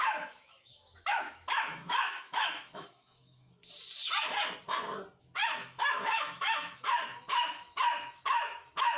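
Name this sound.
dog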